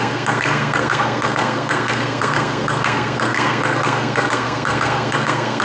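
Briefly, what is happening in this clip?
Table tennis ball clicking against paddles and table in quick, continuous succession.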